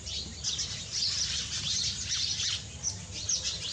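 Small birds chirping: many quick, high-pitched calls overlapping without a break, over a low steady background rumble.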